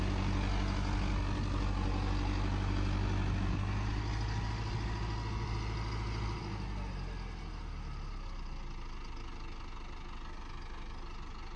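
Mahindra Arjun Novo 605 DI 4WD tractor's four-cylinder diesel engine running steadily under load as it hauls a loaded trolley through deep mud. The engine note eases a little past halfway, and the sound breaks off abruptly near the end.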